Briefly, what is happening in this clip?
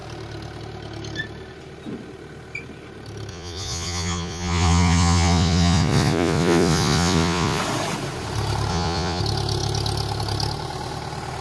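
Tractor diesel engine running steadily while towing a trailer.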